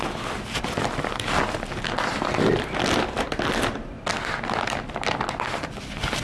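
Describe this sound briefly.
Thin plastic diaper pack and disposable diaper crinkling and rustling as a diaper is pulled out of the opened pack and handled.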